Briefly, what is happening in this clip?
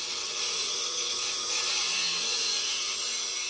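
Bench grinder wheel grinding the edge of a steel woodworking tool.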